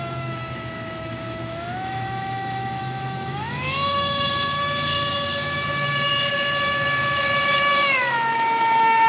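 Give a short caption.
Aquacraft Cajun Commander radio-controlled airboat's gas engine and air propeller running with a steady high whine whose pitch follows the throttle.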